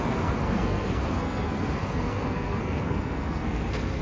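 Steady outdoor road-traffic noise, mostly a low rumble with no distinct events.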